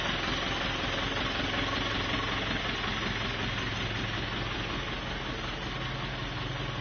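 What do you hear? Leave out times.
Coach bus engine idling steadily.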